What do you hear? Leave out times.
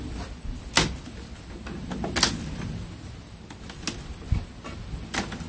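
Irregular sharp clicks and knocks, about a dozen, of a metal hive tool prying at and tapping the frames and boxes of an Apimaye plastic Langstroth beehive.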